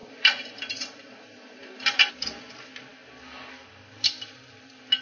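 Sharp metallic clicks and clinks, a few small clusters at irregular intervals, from nuts and a wrench on the studs that join a Grundfos SP submersible pump to its motor as the nuts are fitted and tightened.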